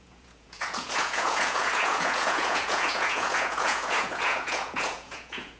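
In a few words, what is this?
applause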